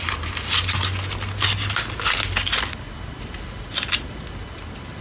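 Small plastic packet crinkling and rustling as an enamel pin is taken out of it, over the first three seconds or so, then a couple of short faint ticks about four seconds in.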